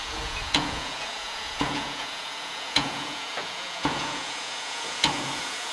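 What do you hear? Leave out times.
Baldwin 2-6-2 narrow-gauge steam locomotive standing still.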